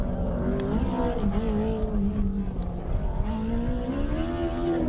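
Formula SAE race car engine under hard throttle as the car drives past through the cones, its pitch rising and falling with throttle and gear changes and climbing steadily near the end.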